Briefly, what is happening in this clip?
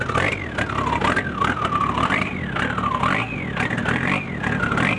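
Cummins diesel engine swapped into a VW Beetle, just cold-started and being revved over and over through its stack exhaust.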